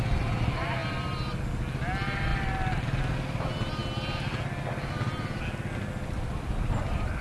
Otterburn Artillery Range
Shepherds herding their flock along side the entrance gate to Otterburn Camp.